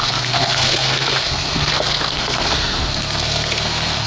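Shallow stream water flowing and trickling steadily, with a few faint small splashes.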